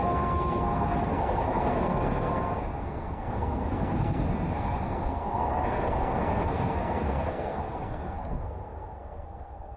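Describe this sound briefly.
Long-distance express train's LHB coaches running past at speed, a loud steady rush of wheel and wind noise.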